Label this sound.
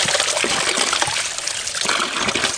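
running water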